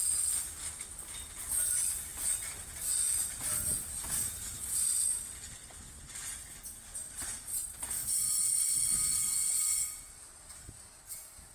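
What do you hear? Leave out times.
Ballast hopper wagons squealing in repeated high-pitched bursts as they are shunted at low speed, over a low, steady rumble from the diesel locomotive.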